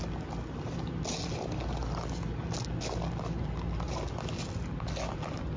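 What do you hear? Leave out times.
Footsteps crunching on gravel, irregular short crunches, over a steady low hum.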